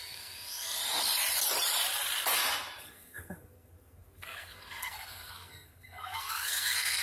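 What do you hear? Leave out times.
Electric WLtoys RC truck driving on a concrete floor.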